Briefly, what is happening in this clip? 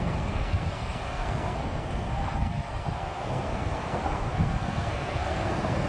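Wind gusting on the microphone in irregular low rumbles, over a steady wash of ocean surf.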